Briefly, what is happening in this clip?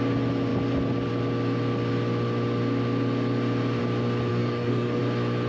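Yamaha FJR1300's inline-four engine running at a steady speed while the motorcycle cruises, its pitch holding level throughout, under a steady rush of noise.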